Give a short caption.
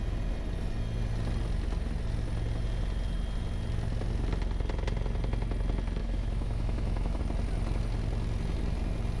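Bell 412 helicopter in flight: steady, loud rotor and turbine noise.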